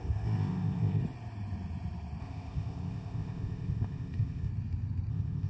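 Engine of an AC Cobra-style roadster revving once, its note rising steeply for about a second and then dropping back to a steady low running note as the car drives in.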